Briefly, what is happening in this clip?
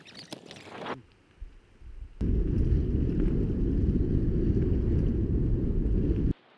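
Wind buffeting the camera microphone on a fast mountain-bike descent down a gravel forest trail.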